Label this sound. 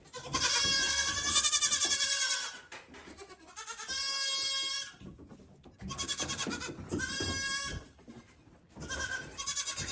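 goat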